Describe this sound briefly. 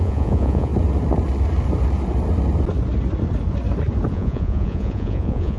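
Wind buffeting the microphone over the steady low rumble of a pickup truck driving along a rough dirt track, heard from the open rear bed.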